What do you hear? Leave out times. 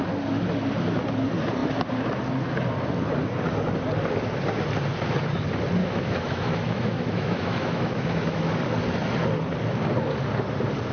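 Racing personal watercraft (jet skis) running out on the course, several engine notes rising and falling in pitch as they race. Wind buffets the microphone over the wash of the waves.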